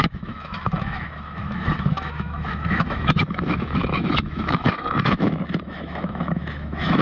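Steel plate armour clattering and scraping in a close clinch between armoured buhurt fighters, with repeated sharp knocks and heavy rubbing right against a chest-mounted camera.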